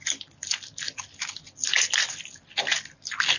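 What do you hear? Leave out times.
Plastic piping bag crinkling as it is squeezed by hand.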